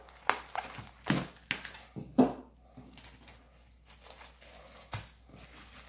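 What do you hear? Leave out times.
Kitchen handling noises.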